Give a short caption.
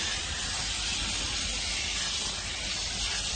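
Steam cleaner's wand hissing steadily as it jets steam onto a car's door jambs and door panel, with a low steady hum underneath.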